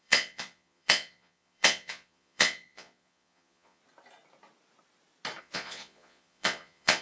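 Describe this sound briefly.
Blacksmith's hand hammer striking iron on an anvil, sharp ringing blows in quick pairs.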